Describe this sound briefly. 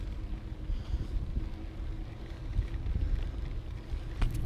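Wind buffeting the microphone of a camera mounted on a moving bicycle, a steady low rumble, with a few sharp knocks.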